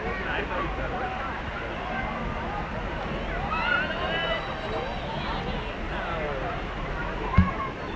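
Indistinct chatter of people's voices over a steady low rumble, with a single short thump near the end.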